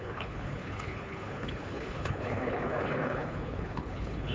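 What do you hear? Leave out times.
Fingers mixing and picking up rice and curry on a steel plate, with faint scattered clicks, over a steady low background rumble.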